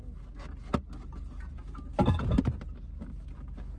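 Steady low hum inside a car's cabin, with a sharp knock about a second in from a drink tumbler being handled and a short loud burst about two seconds in.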